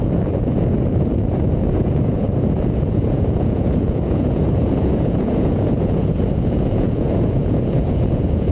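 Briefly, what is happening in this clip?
Motorcycle riding at a steady road speed, its engine and the rushing air picked up by a camera mounted on the bike as a steady low rumble that barely changes.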